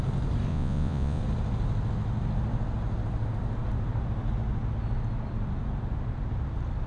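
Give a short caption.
Road traffic.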